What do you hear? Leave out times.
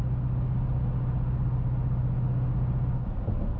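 Pickup truck driving at highway speed, heard from inside the cab: a steady low engine drone over road noise.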